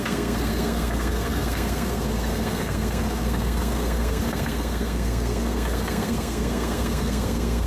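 Wooden treadle spinning wheel turning steadily as angora yarn is spun on it, a low, even whirring rumble.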